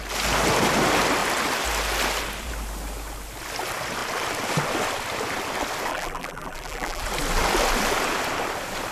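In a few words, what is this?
ocean waves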